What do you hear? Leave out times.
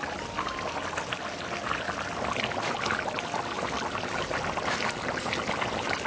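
Thick spicy braising sauce bubbling and popping around beef tendons in the pot: a dense, steady crackle of bursting bubbles.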